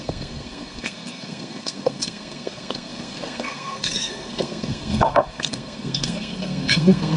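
Metal spoon clinking and scraping against a bowl while eating, in scattered irregular clinks. The loudest knock comes a little past halfway.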